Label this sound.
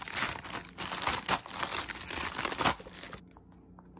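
fidget toy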